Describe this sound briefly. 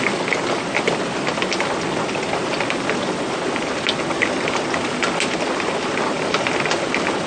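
Rain falling: a steady hiss with many irregular drops ticking close by.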